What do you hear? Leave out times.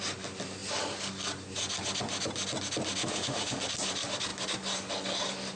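A flush-trim blade scraping and slicing excess black polyamide knot filler off the face of a wooden board, in many short, quick strokes.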